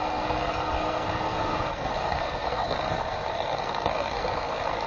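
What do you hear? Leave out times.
Small motorized-bicycle engine running under way.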